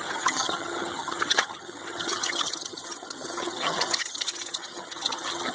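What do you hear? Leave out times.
Small stream trickling over rocks, with intermittent splashes and drips as a cloth bandana is dipped in the water and wrung out.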